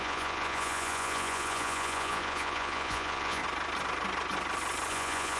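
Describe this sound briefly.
A tractor engine running steadily at idle with a regular knocking beat, even and unchanging throughout.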